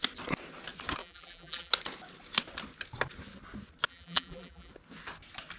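Sharp, irregular clicks and light knocks of a dirt bike's rear brake caliper and a Shark Fin rotor guard being worked together by hand while the guard is fitted, about a dozen over several seconds.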